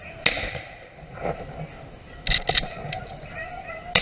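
Two sharp shotgun shots, one about half a second in and one near the end, with a quick run of smaller cracks between them.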